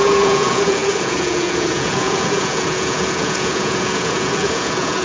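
MerCruiser 350 MAG MPI marine V8 engine running steadily, heard up close in the open engine compartment, with a steady tone through it that sags slightly in pitch.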